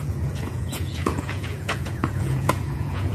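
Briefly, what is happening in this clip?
Tennis rally on a clay court: sharp pops of rackets striking the ball, with softer ball bounces and footfalls between them, over a steady low hum.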